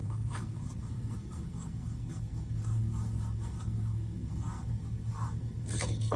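Light scratching and rubbing as two-part epoxy is worked with a thin wooden stick on small wooden wedges, over a steady low hum.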